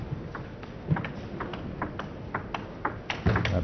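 A table tennis rally: the celluloid ball clicks sharply off the table and the players' rubber-faced bats in quick alternation, about three or four clicks a second, loudest near the end.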